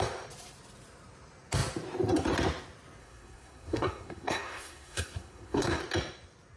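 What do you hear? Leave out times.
Kitchen dishes and utensils clattering at the counter.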